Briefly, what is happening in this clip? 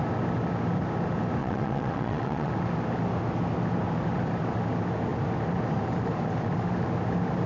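A steady low mechanical hum that holds the same level throughout, with no sudden sounds.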